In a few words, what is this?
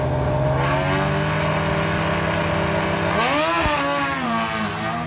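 motorcycle engine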